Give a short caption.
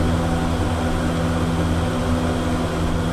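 1957 Schlieren single-speed traction elevator travelling in its shaft, heard from inside the cab: a steady, loud machine hum with several held tones over a low rumble.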